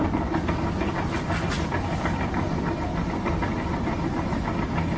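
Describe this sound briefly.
Homemade gamma-type Stirling engine running with a steady, rhythmic mechanical clatter, after new cooling fins have been fitted.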